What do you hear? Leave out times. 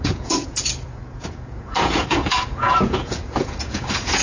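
Metal tools and parts clinking and knocking in short, irregular strikes during hand work on a car's wiper linkage.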